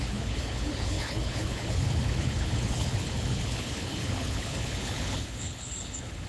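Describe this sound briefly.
Tank truck's engine running under load on a steep uphill hairpin, a steady low drone.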